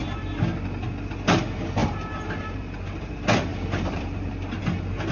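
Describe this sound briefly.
Tata Hitachi mini excavator's diesel engine running steadily at close range.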